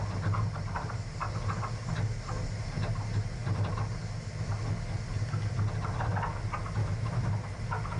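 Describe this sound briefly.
A vehicle driving along a gravel dirt road: a steady low engine drone with constant irregular rattling and crunching from the stony surface.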